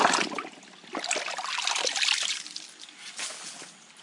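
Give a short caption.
A hoe chopping and scraping into a shallow, muddy spring pool while it is being dug out, each stroke a splash and slosh of water.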